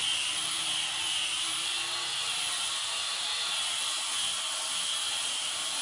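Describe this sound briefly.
A knock.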